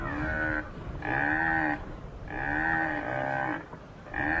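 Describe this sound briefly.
Tamaraw (Mindoro dwarf buffalo) calling over and over.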